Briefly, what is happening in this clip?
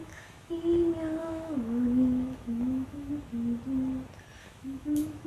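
A woman humming a tune softly, in a string of held notes that step up and down.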